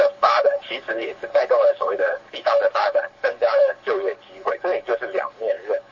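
Speech only: an interviewee talking without pause, with a faint steady low hum underneath.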